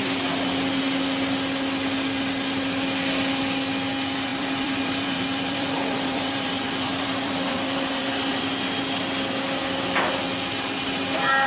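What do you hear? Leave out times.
CNC stone-carving machine's spindle running steadily as its carving bit grinds into a stone statue, with a constant low hum under a grinding hiss.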